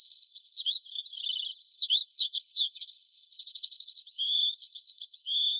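Birdsong: several small birds chirping and whistling in quick, sweeping notes, with a fast trill of repeated notes about three and a half seconds in.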